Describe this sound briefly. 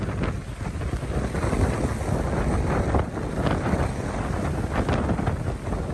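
Strong hurricane wind buffeting the microphone, with choppy waves slapping and splashing against a concrete seawall at irregular moments.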